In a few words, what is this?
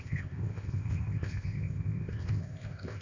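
hum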